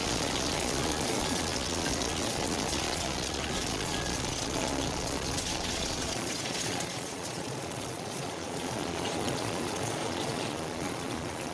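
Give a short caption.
Thin egg batter frying in hot oil in a wok.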